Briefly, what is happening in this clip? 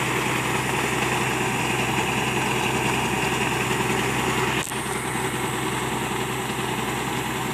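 Kubota combine harvester's diesel engine running steadily, with its machinery working while rice grain is unloaded through the auger.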